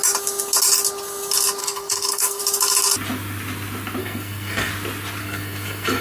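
Quick small clicks and taps of a plastic wheel and its bolt and nut being handled and fitted to an air compressor tank by hand. They are busiest in the first three seconds, then give way to a few faint clicks.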